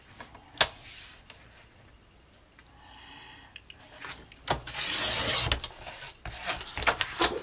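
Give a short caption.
Sliding-blade paper trimmer cutting patterned paper into strips.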